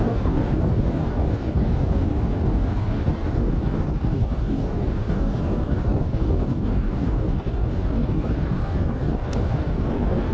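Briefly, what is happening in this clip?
Steady low rumble of a car driving at road speed, picked up by a camera mounted on the outside of the roof: tyre and road noise mixed with wind on the microphone.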